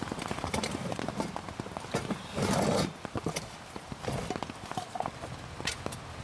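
Rain pattering, with many irregular knocks and taps over it and a brief louder rustle about two and a half seconds in.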